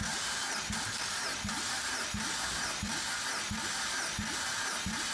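Mitsubishi 4A92 1.6-litre four-cylinder engine cranking on its starter motor without firing, for a compression test of the second cylinder. There is a steady starter whine, and a deep, even pulse comes about every three-quarters of a second as the engine turns over against compression.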